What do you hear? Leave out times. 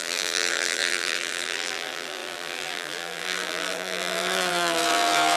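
Several propeller planes flying past in formation with their engines running. Each engine's pitch slides down as it passes, and the sound swells and fades several times.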